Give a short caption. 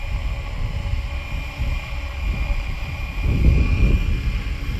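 Electric RC helicopter (Gaui X5) flying: a steady high-pitched whine from its motor and rotor head.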